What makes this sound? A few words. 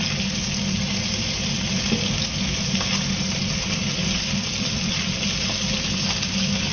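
frying food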